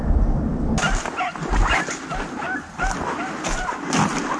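A pack of deer hounds barking and yelping faintly, a quick string of short calls, after a second of wind rumble on the microphone.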